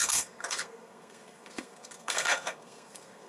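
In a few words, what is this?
dishes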